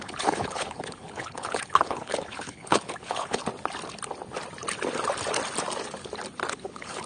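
Muddy water sloshing and splashing in a basin as a hand swishes a plastic toy truck back and forth through it, an uneven run of splashes and swishes.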